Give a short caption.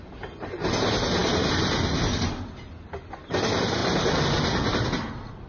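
Double-stack intermodal container well cars rolling past on the rails, their wheels clattering in a steady rhythm.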